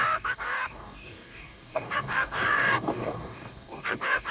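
A man laughing wildly in quick rising-and-falling peals. There is a lull about a second in with short high chirps, then more peals near the end.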